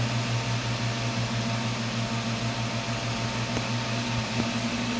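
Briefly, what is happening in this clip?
Electric fan running steadily in a grow tent: a constant low motor hum with a hiss of moving air.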